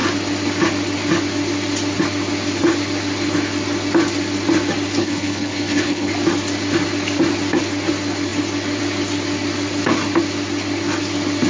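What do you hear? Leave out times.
Chef's knife chopping cooked pork on a wooden chopping board.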